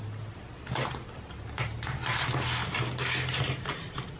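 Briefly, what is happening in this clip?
Paper dollar bills and a clear plastic binder envelope rustling as they are handled, in a string of short crinkles and snaps.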